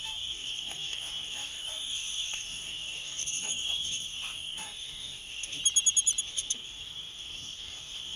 United States Minor Outlying Islands - Laysan albatross dancing ...
Laysans dancing ... Sand Island ... Midway Atoll ... lots of whinnying ... sky moos and bill clapperings ... bird calls ... canaries ... open lavalier mics on a mini tripod ... background noise ...
13 March, 18:45